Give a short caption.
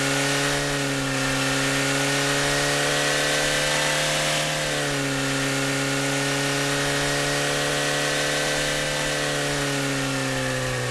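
Car engine sound resynthesized from a car recording by the AudioMotors plugin in drive mode, played like a gas pedal.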